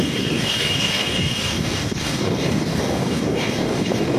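Heavy rain pouring onto flooded pavement: a steady, dense hiss and patter with a deep rumble of wind on the microphone.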